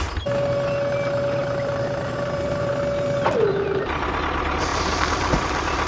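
Truck-type tipping sounds for a mini tractor's dump trolley: a steady whine that slides down in pitch about three and a half seconds in, then a rushing hiss as the sand load pours out.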